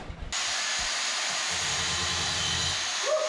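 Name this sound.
angle grinder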